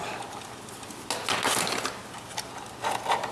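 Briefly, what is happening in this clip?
Screwdriver prying open the bare copper ground wire's loop on a light switch's ground screw.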